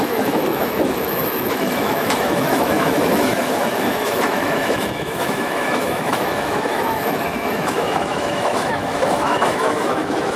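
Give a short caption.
Rolling noise and wheel clatter of a moving train, heard from its open doorway.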